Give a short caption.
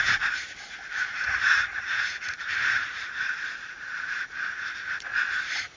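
Close rustling and rubbing noise on the camera.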